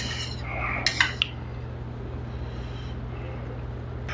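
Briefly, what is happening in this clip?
Mukbang eating sounds: chopsticks and a spoon clinking and scraping on bowls and a metal hot pot as noodles are lifted.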